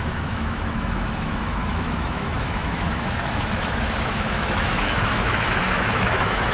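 Fountain jets splashing into a stone basin, a steady rush of water that grows louder in the second half as it is approached, over a low background rumble.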